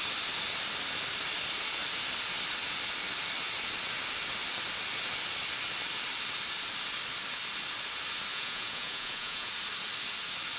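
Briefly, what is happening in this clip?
Steam hissing steadily from ex-Chicago & North Western No. 1385, a 4-6-0 steam locomotive standing at rest, with an even hiss and no exhaust beat.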